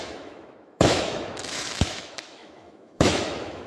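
Consumer aerial fireworks bursting overhead: sharp bangs about one and three seconds in, each dying away over about a second, with smaller pops in between.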